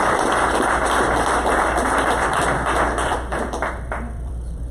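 Audience applause, many hands clapping, dying away about four seconds in.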